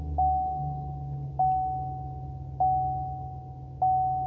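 A warning chime in the cab of a 2016 Chevrolet Silverado 2500 sounds four times, about once every second and a bit, each note dying away; it is the truck's warning that the hood is open. Under it the 6.0-liter V8 gas engine idles steadily just after start-up, heard from inside the cab.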